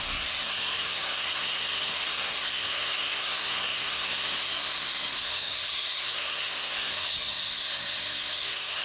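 Electric angle grinder with a cut-off wheel running steadily, its motor whine wavering as it cuts into a small steel choke piece held in a bench vise to trim the top off it. The cutting throws sparks in the second half.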